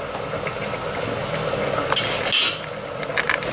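Chopped garlic sizzling gently in olive oil in a stainless steel pan, with a few sharp clinks of a utensil against the pan about two to two and a half seconds in.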